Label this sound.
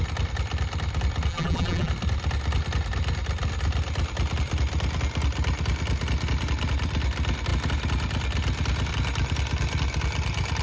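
motorcycle engine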